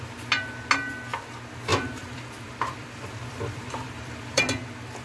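A spatula stirring cauliflower rice with peas and diced carrots in a metal pot. It makes irregular scrapes and knocks against the pot, about one every second. A couple of the strokes near the start leave the metal ringing briefly.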